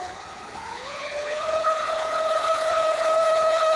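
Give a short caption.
A radio-controlled offshore boat's motor and propeller whining as it runs across the water. The whine is steady and sinks a little in pitch.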